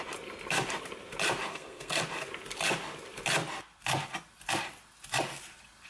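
Chef's knife chopping spring onions on a cutting board: evenly spaced knocks of the blade on the board, about one every 0.7 seconds.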